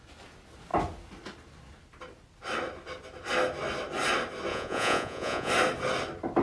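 Pole lathe cutting: a hand-held turning tool shaving wood on the spinning box blank, a rhythmic series of scraping cuts that starts about two and a half seconds in and stops near the end. A single knock about a second in, and another just before the cutting stops.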